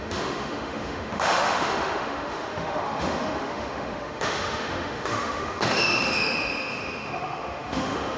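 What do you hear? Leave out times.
Badminton rackets striking a shuttlecock in a doubles rally.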